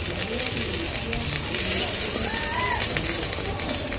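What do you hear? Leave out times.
Meat sizzling and crackling on a wire grill rack over a hot fire, a steady hiss with fine crackles.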